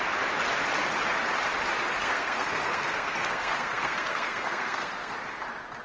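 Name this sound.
applause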